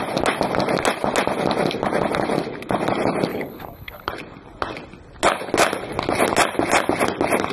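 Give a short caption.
Handgun shots fired in fast strings.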